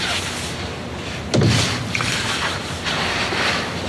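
A door shuts with a single loud bang about one and a half seconds in, followed by a few faint clicks over low room noise.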